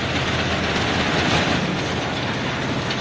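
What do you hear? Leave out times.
Tub-type tree root shredder running under load.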